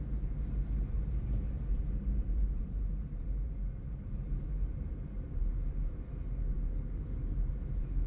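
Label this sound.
car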